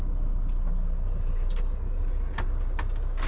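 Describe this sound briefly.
Semi truck's diesel engine running at low speed, heard from inside the cab.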